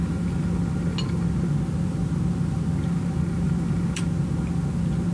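Steady low room hum, with three light clicks of a metal fork against the cake plate, the last and loudest near the end.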